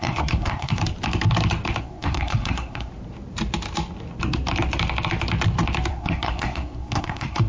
mechanical keyboard typing
Typing with a mechanical keyboard in my room.
keyboard, indoor, computer, mechanical-keyboard, field-recording, typing